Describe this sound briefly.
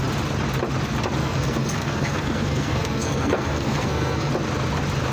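An old truck's engine running steadily as it drives over a rough, muddy dirt track, with constant rattling and clattering from the cab and body over the ruts.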